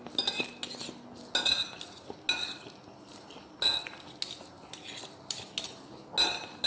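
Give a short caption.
Metal fork and spoon clinking and scraping against a ceramic plate in irregular strokes while gathering leftover rice, each contact ringing briefly.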